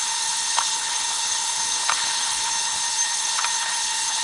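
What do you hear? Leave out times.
Abrasive-blast cabinet gun hissing steadily as it strips paint from pressed-steel toy car parts, with scattered sharp ticks through the hiss.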